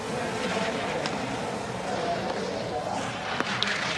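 Skis carving on hard snow through giant slalom turns: a steady scraping hiss, with a few faint clicks.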